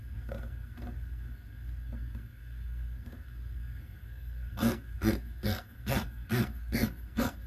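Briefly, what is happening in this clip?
Elevation turret of a Delta Stryker HD 4.5-30x56 rifle scope turned by hand, giving sharp detent clicks in three runs of several clicks each.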